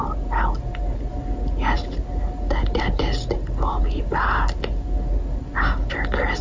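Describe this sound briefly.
A woman whispering close to the microphone in short, breathy phrases, with a few small clicks between them.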